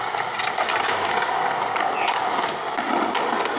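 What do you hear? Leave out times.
Skateboards rolling on concrete, several at once, with repeated sharp clacks of boards popping and landing.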